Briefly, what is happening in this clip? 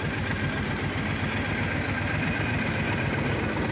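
Triumph Thunderbird LT's parallel-twin engine idling steadily, its exhaust pulsing evenly.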